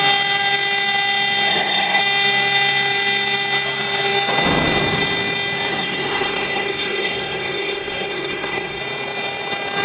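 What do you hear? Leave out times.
Stone CNC router spindle running steadily with a water-cooled cutter grinding into a ceramic slab: a constant high whine and hum.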